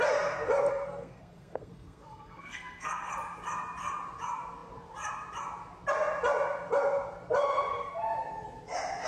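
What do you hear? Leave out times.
Dogs barking and yipping in a shelter kennel block: quick runs of short barks in four bursts, with short lulls between.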